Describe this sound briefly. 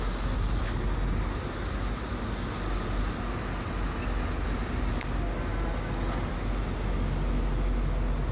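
Steady city traffic noise, a low rumble of vehicles on the surrounding streets.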